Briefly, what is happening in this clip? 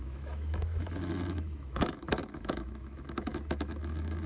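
Arora scooter's engine running while riding in city traffic, with road and wind noise around it; its low hum rises and falls with speed.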